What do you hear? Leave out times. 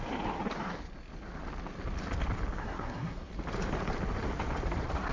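Mountain bike riding down a muddy downhill trail: steady rushing noise of wind on the on-board camera's microphone and of the tyres on the ground, with short knocks and rattles from the bike over roots and bumps.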